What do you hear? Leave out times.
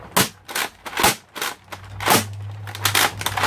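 Nerf Rotofury spring-powered pump-action blaster being slam-fired.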